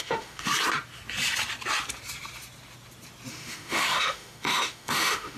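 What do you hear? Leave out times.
Bone folder scraping along a diagonal fold in a sheet of paper, burnishing the crease in a series of short, uneven rubbing strokes, with the paper sliding and rustling under the hands.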